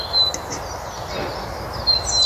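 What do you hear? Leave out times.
Small birds chirping and singing on and off throughout.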